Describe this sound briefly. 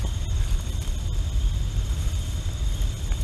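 Low rumble and rustle of someone walking through tall, dense field grass, the microphone buffeted and brushed as it moves. A faint, steady high insect trill runs underneath.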